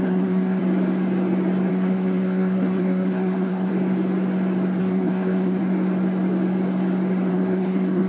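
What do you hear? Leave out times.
A steady low mechanical hum with a constant low drone.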